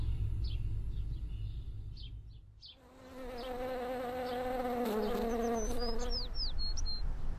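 A flying insect buzzing close by with a wavering hum that starts suddenly about two and a half seconds in, with a few short high bird chirps in the middle.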